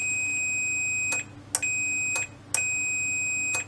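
Fluke 179 multimeter's continuity beeper sounding a steady high beep three times in uneven lengths, a long one, a short one and a medium one, each starting with a click. The beeper sounds whenever the probes read a closed circuit, so the contact across the part under test is making and breaking.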